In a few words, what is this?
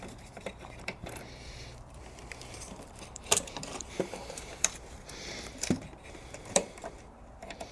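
pliers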